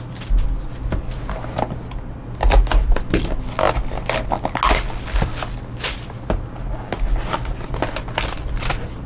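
Shrink wrap being torn and pulled off a small trading card box and the foil pack slid out: irregular crinkling and rustling of plastic and cardboard, with one sharp, loud crackle about four and a half seconds in.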